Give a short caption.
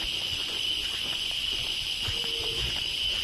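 Steady high-pitched trill of insects, unbroken throughout.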